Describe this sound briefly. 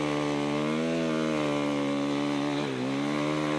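Enduro dirt bike engine revving up and down continuously as the bike is ridden through snow.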